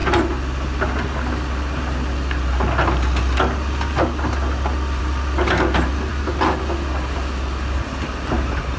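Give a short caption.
Case tracked excavator at work: a steady low engine rumble throughout, with its steel bucket knocking and scraping against rocks and gravel in a string of sharp clatters.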